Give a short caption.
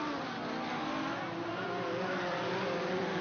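Midget race car engines running at racing speed on a dirt oval, their pitch rising and falling as the cars accelerate and back off.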